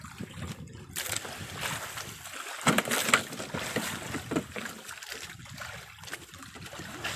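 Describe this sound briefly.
Wind buffeting the microphone over open sea water lapping at a small boat, with a few knocks and rustles from handling fishing line.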